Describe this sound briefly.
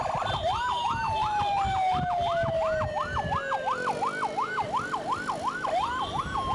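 Emergency vehicle sirens.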